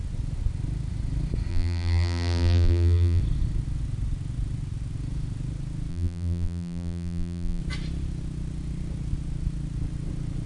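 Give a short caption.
Steady low rumble of a motorcycle riding along a highway, engine and wind noise heard from the back seat.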